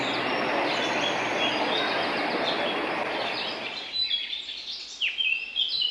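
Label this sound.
stream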